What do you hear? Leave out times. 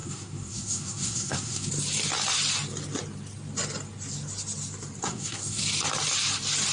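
A glitter-topped baking soda block squeezed and crushed between the fingers, crumbling into powder in irregular bursts of dry crunching with many sharp little snaps.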